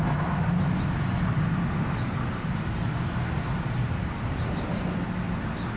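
Low, steady rumble of a distant engine that slowly fades.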